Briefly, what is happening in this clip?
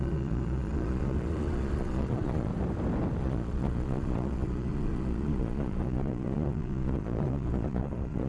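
Motor vehicle travelling along a road: the engine runs under steady road noise, with the engine pitch shifting now and then.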